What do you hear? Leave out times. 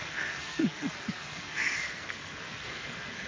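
Crows cawing outdoors.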